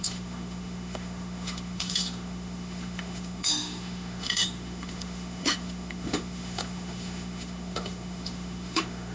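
Scattered light taps and clinks of a pierced metal candle sleeve and a small glass candle being handled and set down on a dresser, with one louder ringing clink about three and a half seconds in. A steady low hum runs underneath.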